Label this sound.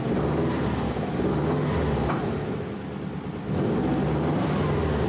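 car engine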